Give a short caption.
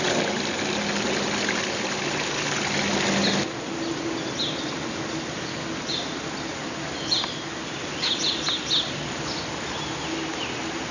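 Water running steadily in a garden stream.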